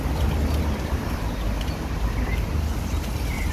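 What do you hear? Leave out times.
Outdoor garden ambience.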